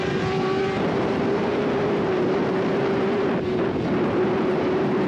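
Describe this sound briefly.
BMW S1000RR inline-four with a full Akrapovič exhaust under hard acceleration.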